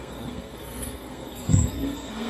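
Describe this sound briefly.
A loaded log truck's engine running as it moves.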